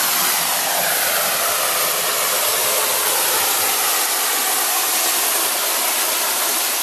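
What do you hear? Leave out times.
A thin free-falling waterfall splashing into a shallow rock pool: a loud, steady hiss of falling water whose tone slowly sweeps up and down.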